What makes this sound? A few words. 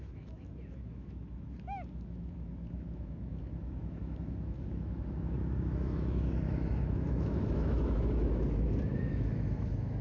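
vehicle engine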